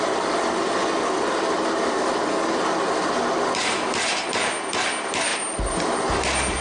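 Hand hammer tapping a steel pipe fitting on a wooden block: a run of quick metallic taps begins about halfway through, about a dozen strikes in two bursts with a short pause between, each leaving a faint high ring.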